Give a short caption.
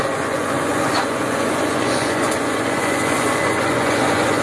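Massey Ferguson 5455 tractor running steadily under load while it drives a Kuhn rotary rake, heard from inside the cab. A few faint clicks and knocks sound over it.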